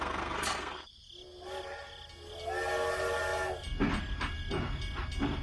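Train whistle: a steady chord of several notes that sounds about one and a half seconds in and steps up in pitch about a second later. It follows a running engine that cuts off abruptly about half a second in, and it gives way to a low rumble with clattering knocks near the end.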